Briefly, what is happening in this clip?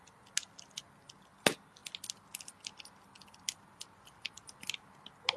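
A piping bag of chocolate whipped cream crinkling and squishing as it is squeezed onto a cupcake.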